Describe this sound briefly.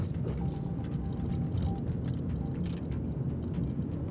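Car engine and road noise heard from inside the cabin while driving, a steady low rumble.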